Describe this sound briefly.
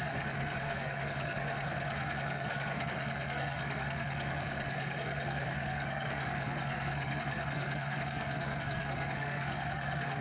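MC 450 computerized embroidery machine stitching at steady speed: an even, rapid needle clatter over the motor's hum.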